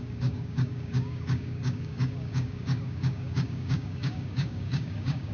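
A slow-running antique tractor engine with an even, pulsing beat of about three pulses a second over a steady low rumble.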